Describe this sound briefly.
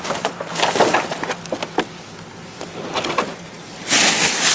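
Plastic trash bags crinkling and rustling as they are handled and pulled apart by hand. Scattered rustles and knocks come first.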